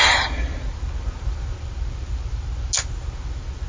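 A soft breath out at the very start, then a steady low hum of room tone with a single sharp click about three seconds in.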